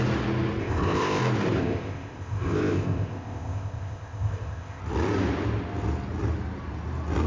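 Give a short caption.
Monster truck supercharged V8 engines revving hard in repeated throttle bursts, each rising and falling in pitch, over a steady low rumble.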